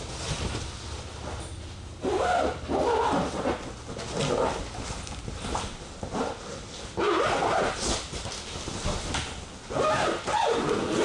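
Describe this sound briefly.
Insulated bed cover being stretched and pulled into place.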